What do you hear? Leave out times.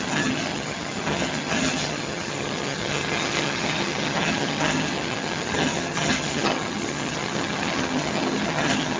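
Passenger coaches of a departing express train rolling past close by. Their wheels clatter over the rail joints in a recurring clickety-clack.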